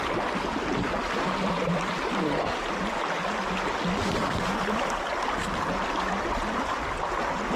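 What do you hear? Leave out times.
Fast river current rushing over a broken, rippled run, a steady close-up wash of moving water.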